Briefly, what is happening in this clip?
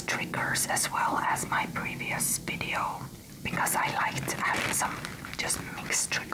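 Close-up, unintelligible ASMR whispering.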